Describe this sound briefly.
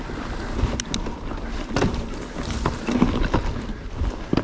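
Mountain bike ridden over a dirt trail: tyre noise on the ground with frequent irregular clicks and rattles from the bike, and wind rumble on the chest-mounted microphone.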